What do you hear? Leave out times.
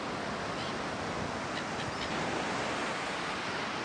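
Surf washing on a beach, a steady rush of noise with some wind, and a few faint short high calls from gulls.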